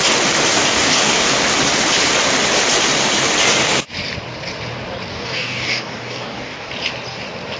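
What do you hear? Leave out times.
Floodwater rushing along a street in a steady, even rush.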